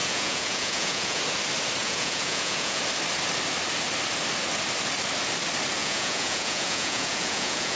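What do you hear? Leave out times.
Waterfall rushing down a rocky cascade: a loud, steady hiss of falling water.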